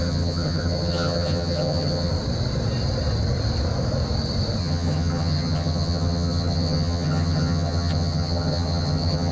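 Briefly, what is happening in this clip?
Woodland ambience: a steady high insect chorus of crickets over a low steady rumble, with a few faint bird calls.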